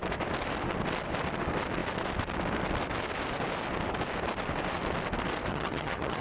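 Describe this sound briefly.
Heavy, steady wind noise on a microphone held out from the cab of a running Ivatt steam tank locomotive, with the locomotive's running noise underneath.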